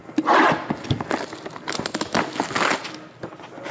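Trading card boxes and packs handled by hand, with cardboard sliding and scraping, several bursts of rustling and crinkling, and scattered sharp clicks.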